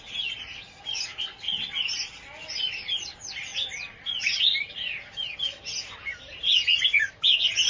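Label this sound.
bulbul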